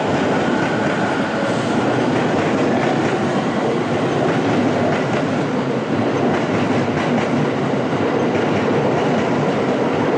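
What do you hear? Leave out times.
A train double-headed by steam locomotive C61 20 and electric locomotive EF64 1001 rolling past, wheels clattering over the rail joints.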